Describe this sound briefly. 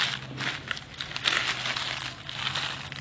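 Dried red chillies rustling and crackling as a hand stirs and turns them over in a heap, in repeated dry crinkly bursts.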